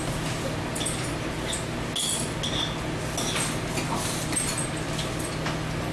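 Cutlery clinking against dishes while eating at a table: one sharp clink about two seconds in is the loudest, then several lighter clicks, over a steady low hum.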